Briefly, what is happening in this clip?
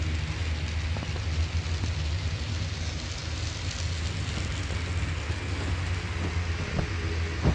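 HO scale model freight train, pulled by CP F7 A and B diesel units, rolling along the layout track.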